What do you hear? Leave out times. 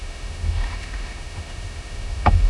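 Kayak being paddled.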